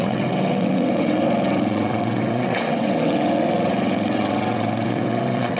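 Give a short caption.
2020 C8 Corvette's 6.2-litre V8 on a chassis dyno, running through straight pipes with no cats and no stock muffler.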